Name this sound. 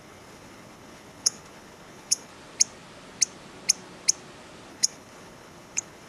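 chipmunk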